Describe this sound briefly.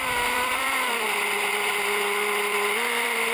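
Traxxas Slayer 4x4 RC truck's nitro engine, heard from a camera on the chassis, revving up and easing off over and over as the truck is driven, with short stretches of steady running between.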